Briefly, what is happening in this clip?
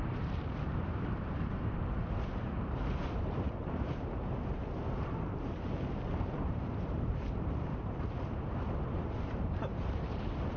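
Loud, steady wind buffeting the microphone on a sailboat under way, with water washing past the hull.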